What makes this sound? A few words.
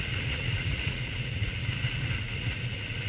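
motorcycle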